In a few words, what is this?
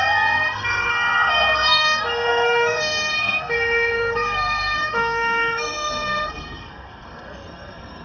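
siren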